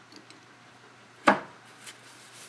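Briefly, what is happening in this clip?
Small, faint clicks of a metal knitting tool and yarn working over the metal pegs of a wooden knitting loom.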